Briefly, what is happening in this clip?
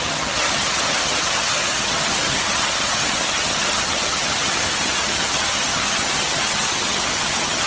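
Waterfall.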